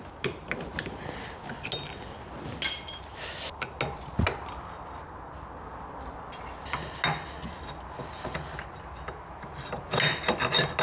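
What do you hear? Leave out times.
Hand tools clicking and scraping against handbrake shoe springs and clips on a rear brake backing plate as they are fitted: irregular sharp metallic clicks and taps, some ringing briefly.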